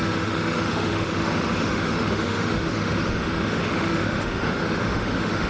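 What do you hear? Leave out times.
Heavy diesel engines across several spliced clips. First, a big eight-wheeled tractor truck runs hard through sand. After a sudden cut, an engine works while the level sags.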